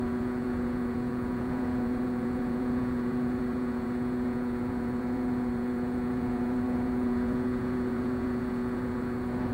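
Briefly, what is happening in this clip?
A steady, unchanging hum with several higher overtones on the audio of a Mini Talon RC plane's onboard camera in cruising flight.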